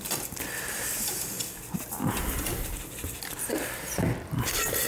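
Spice shakers shaken by hand over stainless steel bowls, the dry rub pattering onto chicken wings, with a few light knocks of shaker and tongs against the bowls in the second half.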